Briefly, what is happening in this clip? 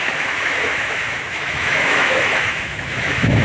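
Wind blowing in soft gusts that rise and fall.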